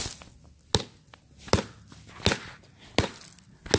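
Hammer striking a tree trunk, five sharp knocks about three-quarters of a second apart.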